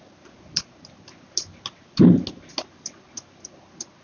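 Small plastic clicks and taps from a toy monkey and a little toy bottle being handled, about a dozen, irregular and faint, with one louder, duller knock about two seconds in.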